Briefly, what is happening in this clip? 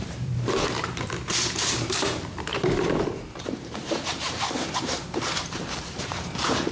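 An old t-shirt used as a damp rag, rubbed and scrubbed over a backpack's fabric in uneven wiping strokes.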